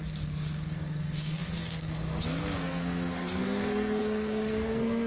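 Home-built cross kart's 600 snowmobile engine running under power as the kart approaches. The engine note climbs about two seconds in, then holds steady while growing louder. Wind buffets the microphone underneath.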